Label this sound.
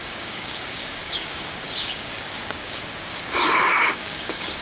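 birds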